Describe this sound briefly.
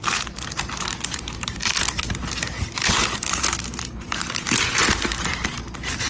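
Spiral-bound paper practice copybooks being handled and their pages turned.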